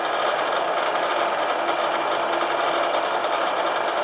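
Bridgeport vertical milling machine running, its spindle motor humming steadily without change.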